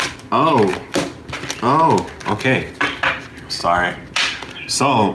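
Tarot cards handled on a table, making a string of sharp clicks and snaps, with short wordless vocal sounds from a man between them.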